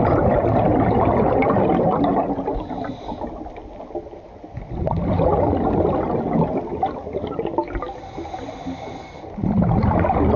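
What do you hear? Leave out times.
A scuba diver breathing through a regulator underwater.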